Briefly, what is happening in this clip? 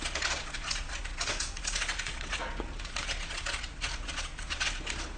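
Typing on a computer keyboard: a quick, uneven run of key clicks over a faint, steady low hum.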